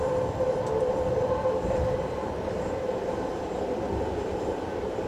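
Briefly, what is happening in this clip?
Inside a BART train car running at speed.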